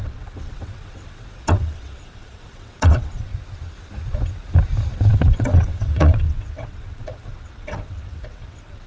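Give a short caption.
Kayak being paddled: irregular paddle strokes and water sounds with low rumbling thumps and a few sharp knocks, picked up by a camera mounted on the hull.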